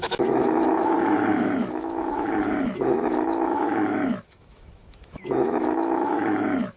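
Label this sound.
camel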